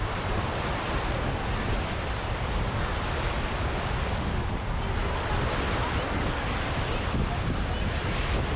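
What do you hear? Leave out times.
Sea waves washing onto a beach.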